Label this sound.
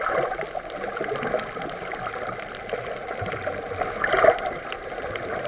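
water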